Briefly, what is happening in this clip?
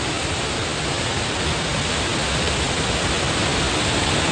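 A steady rushing noise, with no distinct events, slowly getting louder.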